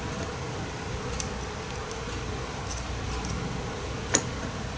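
Light metallic clicks of steel tweezers and greased steel bearing balls as the balls are set one at a time into the ball race of a Jacobs ball-bearing Super Chuck: about five scattered ticks, the sharpest about four seconds in, over a faint steady hum.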